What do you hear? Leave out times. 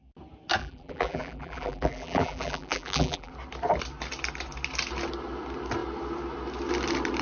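Plastic seasoning packets from a cup ramen being torn open and handled. First comes a run of sharp rips and crinkles.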